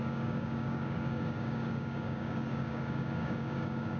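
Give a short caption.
Steady cabin drone of a Boeing 777-200ER in flight, heard from a window seat: the Rolls-Royce Trent 892 turbofans' even hum with several held tones over the rush of air past the fuselage.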